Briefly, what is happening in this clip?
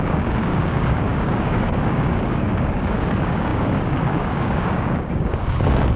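Wind buffeting the camera microphone while riding fast downhill.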